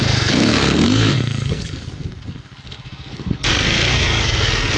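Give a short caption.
Husqvarna 701's single-cylinder engine: the bike comes toward and past.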